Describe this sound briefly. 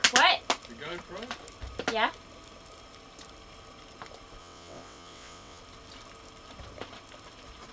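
A lidded pot of salted seawater heating on a propane galley stove, with a steady low hum and scattered knocks and clanks.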